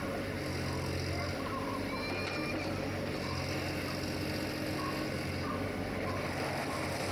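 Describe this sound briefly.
Caterpillar 302.5C mini excavator's diesel engine running while it digs, its note shifting step by step with the hydraulic load, with faint clicks and knocks from the digging gear.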